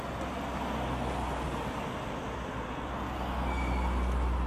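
Low engine rumble of a road vehicle passing close by, growing louder to a peak about four seconds in and then easing off.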